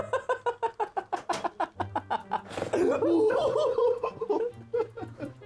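Men laughing hard: a fast run of 'ha-ha' bursts for about three seconds, then a longer, wavering laugh that dies down near the end.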